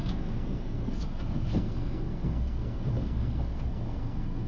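Boat engine running steadily under a wash of wind and sea noise, with a few faint clicks.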